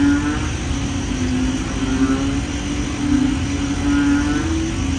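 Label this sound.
frog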